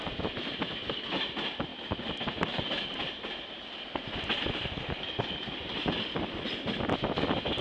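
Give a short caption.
Passenger train running over jointed track, heard from inside the coach.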